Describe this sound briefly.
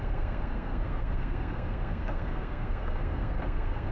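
Steady driving noise of a car on the road: constant tyre and road rumble with a low engine hum.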